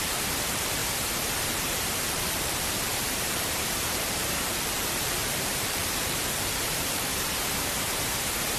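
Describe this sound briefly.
Steady white noise: an even, unchanging hiss, played as a sleep aid for a newborn baby.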